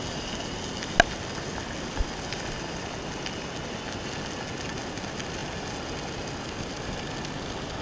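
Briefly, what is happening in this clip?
Underwater ambience picked up through a camera housing: a steady faint hiss with thin, faint whining tones.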